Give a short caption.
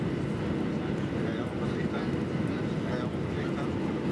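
Steady cabin noise of a Boeing 737-800 on final approach, heard from a window seat over the wing: a constant rumble of CFM56 engines and rushing airflow.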